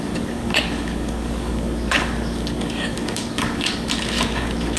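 Small sharp clicks and taps, about seven in five seconds, as quick-disconnect wire connectors are handled inside an open sheet-metal rack chassis, over a steady low hum.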